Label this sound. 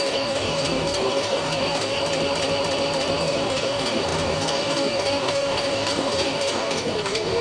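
sewing machine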